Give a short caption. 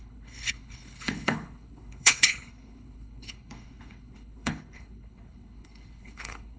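Plastic tub of cream cheese opened.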